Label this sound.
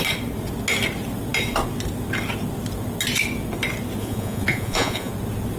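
spatula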